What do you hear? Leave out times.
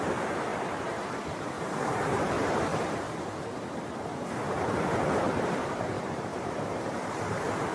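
Wind and small waves lapping at the lake shore.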